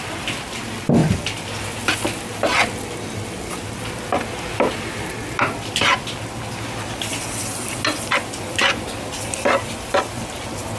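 Wooden spoon stirring thick gingerbread batter in a metal pot, knocking and scraping against the pot's sides in scattered strokes as spices are worked in. A heavier knock about a second in is the loudest sound.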